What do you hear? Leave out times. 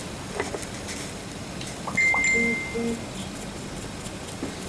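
Scattered light taps, clicks and rustles of a foam sponge being dabbed onto a hand-held plastic miniature, over quiet room tone.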